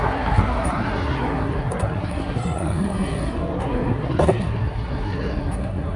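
Steady background rumble of city road traffic.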